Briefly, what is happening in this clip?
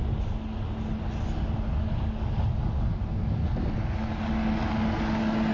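Outboard motor on an aluminium bass boat running under way, its pitch rising a little as the boat pulls away.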